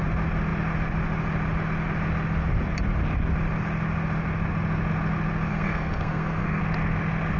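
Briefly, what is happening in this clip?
Wind rumbling on the microphone over a steady, rushing background and a low, constant hum like a running motor.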